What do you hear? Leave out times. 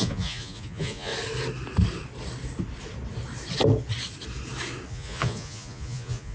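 Wooden rolling pin rolling out thin dough on a floured wooden board: soft rubbing with irregular knocks of wood on wood.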